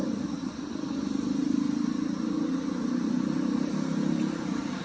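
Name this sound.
vehicle engine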